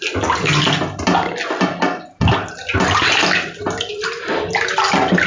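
A hand squeezing and kneading a ball of fresh homemade butter in a steel bowl of water, with irregular sloshing and splashing as the leftover buttermilk is washed out.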